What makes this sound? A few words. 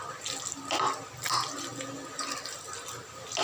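spoon and bowl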